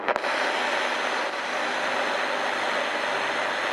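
National RX-F3 radio cassette recorder tuned off-station: a few sharp clicks about a third of a second in, then steady radio static hiss from its speakers, with no broadcast coming through.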